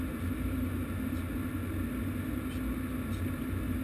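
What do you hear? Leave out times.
Steady drone of an aircraft in flight heard inside the cockpit: engine and airflow noise with a constant low hum.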